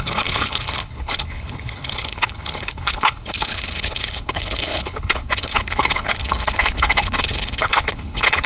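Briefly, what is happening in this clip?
A hand screwdriver driving screws into pine beams, heard as stretches of scraping and grinding broken by sharp clicks, with wooden blocks knocking on a tile floor.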